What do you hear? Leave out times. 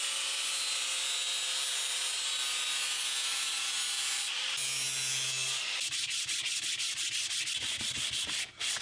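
Electric angle grinder running steadily, its abrasive disc grinding the corners off a purpleheart wood axe-handle blank.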